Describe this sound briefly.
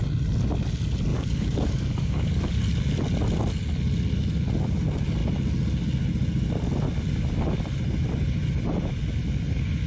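PZL-106 Kruk agricultural aircraft's engine running on the ground with the propeller turning: a loud, steady low drone.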